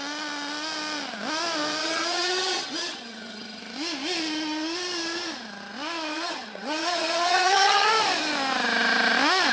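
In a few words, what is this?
nitro RC engine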